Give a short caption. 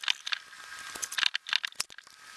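Wood glue being squeezed from a bottle and spread on oak strips during a glue-up.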